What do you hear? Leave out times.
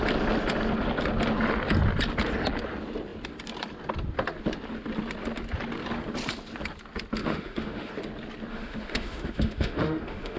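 Mountain bike rolling over rough rock: tyre rumble with many rattles and clicks, and wind on the microphone.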